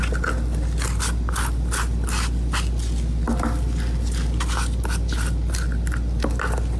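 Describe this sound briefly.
Scattered small clicks, taps and short scrapes of hand work with nail-art tools and powder jars, a few sharper snaps among them, over a steady low hum.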